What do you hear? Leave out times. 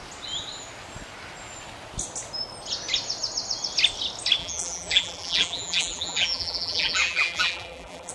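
Songbirds singing in woodland.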